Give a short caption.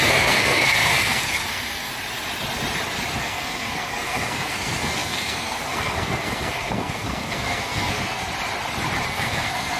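N700A Shinkansen train running past and away along the track.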